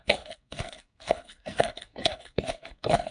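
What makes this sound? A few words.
pestle and mortar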